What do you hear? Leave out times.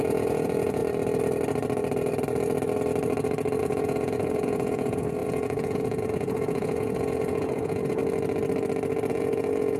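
Suzuki outboard motor running steadily at idle out of the water, fed by a garden hose on its leg for cooling.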